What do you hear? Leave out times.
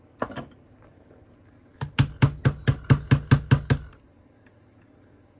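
Small brass hammer tapping a pin back into the frame of a CZ P-07 pistol: sharp metallic taps, some single and some in pairs.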